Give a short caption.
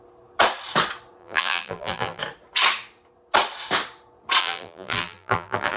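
3D-printed pump-action foam-dart shotgun blaster being primed and fired over and over: a string of about a dozen sharp plastic clacks and knocks from the pump handle and the spring plunger.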